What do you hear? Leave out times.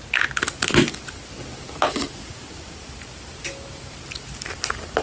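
Hard plastic lip-shaped container being handled and prised open: a few sharp plastic clicks and cracks.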